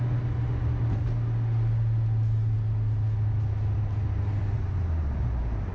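Mitsubishi Evo 8's turbocharged 4G63 four-cylinder engine heard from inside the cabin, running off boost at light throttle with the boost gauge on vacuum, over tyre and road noise. Its steady hum drops in pitch about three and a half to four and a half seconds in as the revs fall.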